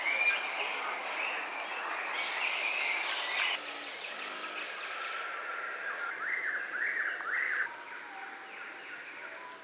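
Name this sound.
songbird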